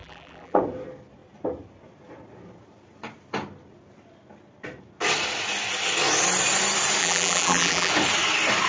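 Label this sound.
power tool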